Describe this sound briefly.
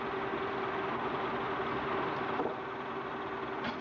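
Steady mechanical running hum with one held tone, broken by a few faint clicks.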